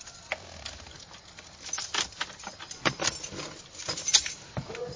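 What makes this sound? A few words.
car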